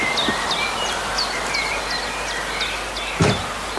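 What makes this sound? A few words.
engine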